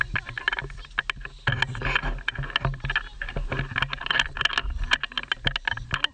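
Wind rumbling on the action camera's microphone while walking along a sandy track, with many small crunches and scuffs of footsteps and handling.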